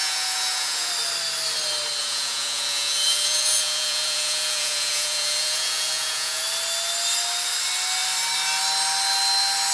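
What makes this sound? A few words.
table saw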